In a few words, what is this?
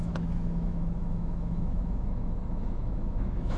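car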